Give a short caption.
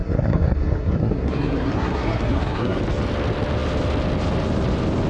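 Aprilia RSV4's V4 engine, heard from the rider's seat, revving up and down as the bike accelerates and backs off through the canyon corners.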